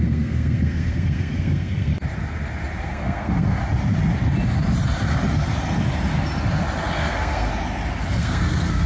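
Cars driving slowly past on a town street, engine and tyre noise swelling as they go by over a constant low rumble.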